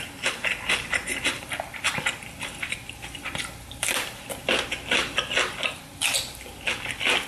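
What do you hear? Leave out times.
Close-miked eating sounds: crisp bites into raw cucumber slices and steady chewing, a long string of sharp crunches and wet mouth clicks.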